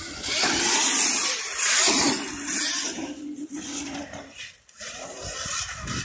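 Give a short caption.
Dirt bike riding past on a motocross track.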